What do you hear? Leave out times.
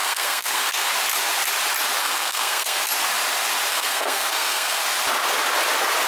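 Steady rush of running water.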